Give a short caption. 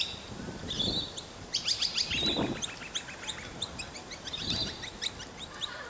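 Birds chirping and calling.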